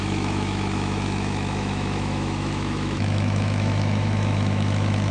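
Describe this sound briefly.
Farmtrac tractor's diesel engine running steadily under load while pulling a spring-tine cultivator through the soil.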